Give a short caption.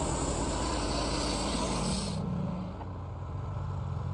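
Wood-Mizer LT15 portable band sawmill running and sawing through a stack of pine boards, with a steady engine hum under the band blade.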